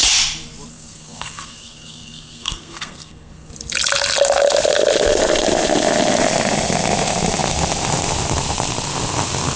Opening soda can and pouring soda
carbonated, drink, pouring, soda